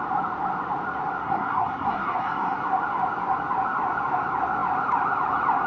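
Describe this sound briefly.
Emergency vehicle sirens from a responding fire engine and ambulance, heard from high above the street.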